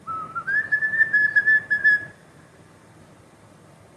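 European starling whistling: a short lower note that steps up into one higher held note of about a second and a half, with a slight waver.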